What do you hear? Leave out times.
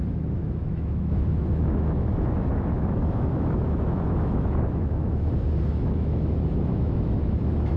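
A vessel's engines running with a steady low hum while under way, under wind buffeting the microphone and water rushing along the hull.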